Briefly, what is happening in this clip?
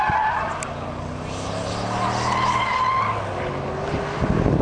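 Two Porsche twin-turbo V8s, a Cayenne Turbo and a Panamera Turbo, accelerating flat out down a runway in a drag race. Their engines rise in pitch and grow steadily louder as the cars close in.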